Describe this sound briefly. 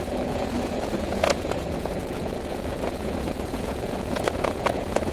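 2011 Mitsubishi Lancer Evolution X GSR's turbocharged 2.0-litre four-cylinder engine heard from inside the cabin while lapping a race track.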